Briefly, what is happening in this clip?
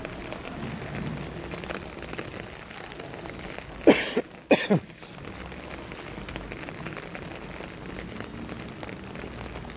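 Steady rain falling.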